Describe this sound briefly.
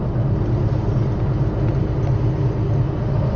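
1998 MAN NG 313 articulated bus's diesel engine running steadily, heard from on board, with a low rumble throughout.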